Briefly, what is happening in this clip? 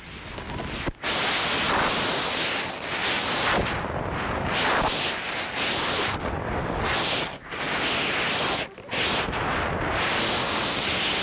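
Wind buffeting the camera's microphone while skiing downhill: a loud, continuous rumbling rush that drops out briefly a few times.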